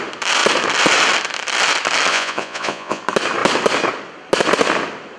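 150-shot consumer fireworks cake firing in rapid succession: many sharp bangs from launches and aerial bursts, with a dense crackle of small reports. A fresh cluster of bangs comes about four and a half seconds in, then the sound dies away.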